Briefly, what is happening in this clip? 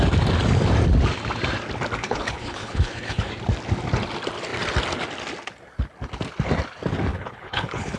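Handling noise while a hooked hairtail is reeled in and landed.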